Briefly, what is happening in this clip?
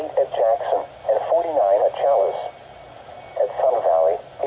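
An automated NOAA Weather Radio voice reading weather observations for towns, heard through the small speaker of a Midland weather alert radio. The sound is thin and narrow, and the voice speaks in phrases with short pauses between them.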